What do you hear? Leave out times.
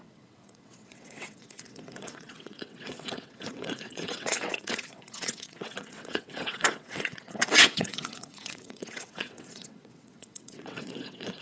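Close-miked eating of spicy instant noodles.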